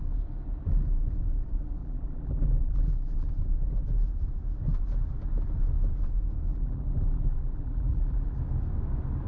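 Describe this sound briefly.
Steady low rumble of a car being driven, engine and road noise, with a few light knocks.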